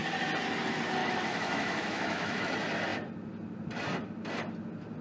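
Forklift's hydraulic lift pump running steadily for about three seconds as it raises a utility vehicle, then stopping abruptly, followed by two short bursts about a second later.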